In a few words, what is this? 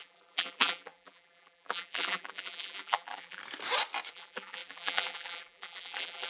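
shrink wrap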